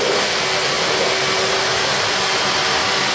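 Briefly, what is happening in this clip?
Vacuum cleaner running steadily: a continuous rush of air over a steady motor whine.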